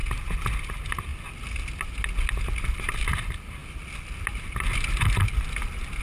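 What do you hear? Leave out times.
Mountain bike descending a dusty dirt singletrack: tyres rolling over loose dirt and stones, with frequent sharp clicks and knocks from the bike rattling over bumps and a low wind rumble on the microphone.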